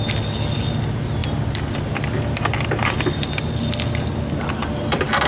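Fishing reel being cranked in two stretches, its gears whirring with light clicks, over a steady low hum. A brief louder burst comes near the end.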